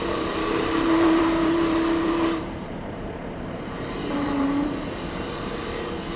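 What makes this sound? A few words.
wood lathe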